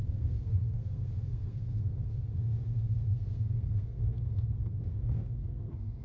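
Steady low road rumble inside a moving Toyota car's cabin, tyre and road noise at driving speed.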